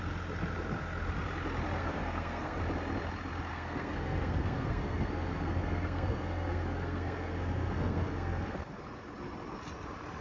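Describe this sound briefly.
John Deere irrigation power-unit engine running just after starting, driving the well pump through a PTO shaft.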